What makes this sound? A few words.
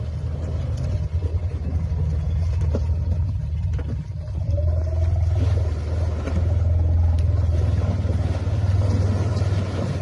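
elephant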